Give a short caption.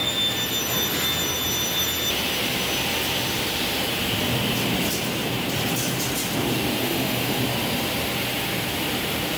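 CUT 70 beam panel saw running, with a loud steady machine noise.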